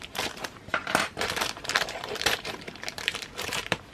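Plastic packaging crinkling and rustling, with a run of short sharp clicks and taps, as a small clear plastic figure part (a pair of fairy wings) is taken out of it.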